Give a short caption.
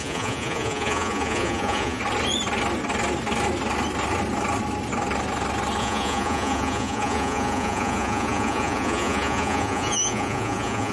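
Sonalika 750 tractor's diesel engine running steadily under way, heard from the driver's seat.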